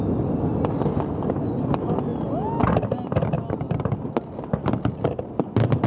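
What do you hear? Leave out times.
New Year's fireworks display: a continuous rumble of aerial shell bursts.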